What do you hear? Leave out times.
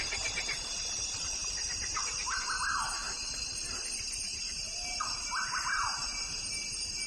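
Recorded nature ambience.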